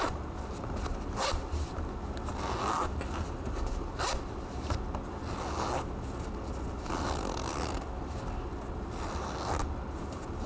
Sound effects > Objects / House appliances
OBJZipr-Blue Snowball Microphone, MCU Jeans Nicholas Judy TDC
Jeans zipper zips.
Blue-Snowball, jeans, zipper